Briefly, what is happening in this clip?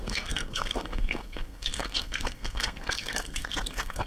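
Close-miked chewing and biting of braised sea snail meat: a dense, uneven run of short wet clicking mouth sounds.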